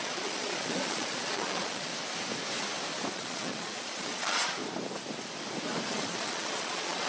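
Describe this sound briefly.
Tropical storm wind rushing steadily and buffeting the microphone, with several stronger gusts standing out briefly.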